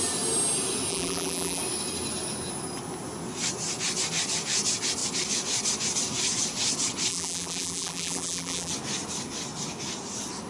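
A CNC router running with its spindle spinning. From about three and a half seconds in until near the end, a rasping sound pulses about four times a second over the machine's steady noise.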